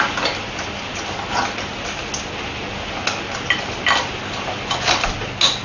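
Scattered light clicks and clinks, about ten of them over a few seconds, the sharpest right at the start: small handling noises as someone moves about beside a motorcycle.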